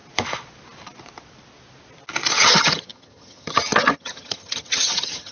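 Cardboard box of Morinaga DARS mint chocolates being torn open and its tray of chocolates pulled out: three bursts of paper tearing and crinkling, with a few light clicks near the start.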